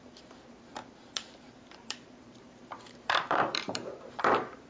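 The aluminum square-stock quadcopter frame and its screws being handled on a work surface. There are a few light ticks, then a quick run of louder metallic clanks and knocks a little after three seconds in, and one loudest knock about four and a half seconds in.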